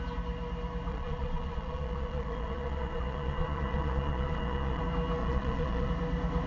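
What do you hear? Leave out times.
Diesel locomotives of an approaching heavy-haul iron-ore freight train: a low engine rumble with a few steady tones above it, growing steadily louder as the train nears.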